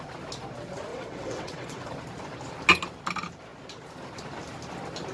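Broth simmering in a wok with a steady, faint bubbling hiss. One sharp click comes about three seconds in, followed by a few small clicks.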